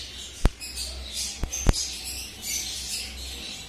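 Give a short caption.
Small birds chirping and squeaking in short high calls.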